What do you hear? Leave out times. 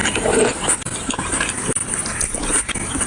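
Close-up eating sounds of a person eating rice and curry by hand: chewing, lip smacks and small wet clicks, irregular throughout, with fingers squishing through the rice.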